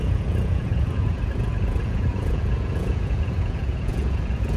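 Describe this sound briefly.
Large diesel truck engine idling with a manifold-split (mani-wari) exhaust, a deep, steady rumble.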